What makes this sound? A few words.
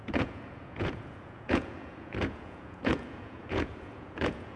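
footsteps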